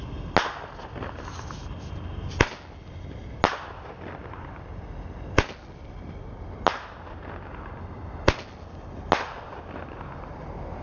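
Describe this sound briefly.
Roman candle (Legend Fireworks Color Coconut Candle, 8-ball) firing.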